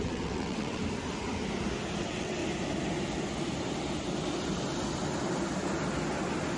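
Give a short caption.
Steady rushing of a tall waterfall, Catarata del Toro, plunging into its pool.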